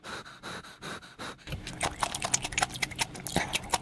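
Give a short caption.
Close-miked eating sounds of mala tang: chewing and wet mouth noises with many small clicks.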